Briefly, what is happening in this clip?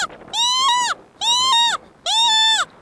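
Hand-blown predator call sounding a wounded-hare distress cry to lure a fox.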